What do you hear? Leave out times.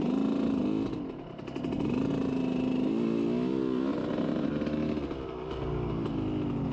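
Small off-road vehicle engine running along a rough trail, its revs rising and falling over and over, with some clattering from the bumpy ground.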